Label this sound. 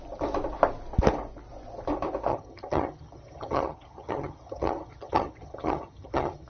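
stirring spatula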